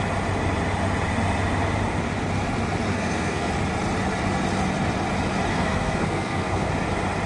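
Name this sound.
motor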